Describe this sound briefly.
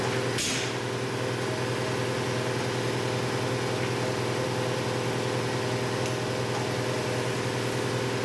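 Steady mechanical hum while a skid steer tire is inflated on a tire changer through an air hose.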